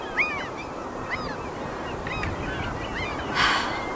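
A flock of birds calling over and over, short calls that rise and fall in pitch, against a steady outdoor background hiss; a brief rustle about three and a half seconds in.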